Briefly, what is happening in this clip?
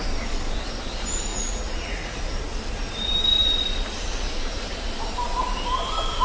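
A rainforest chorus of several birds calling.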